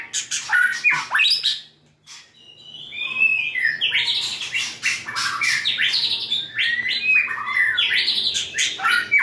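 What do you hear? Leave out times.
White-rumped shama singing: bursts of rich whistled notes that swoop up and down, mixed with sharp clicks, with short pauses between phrases.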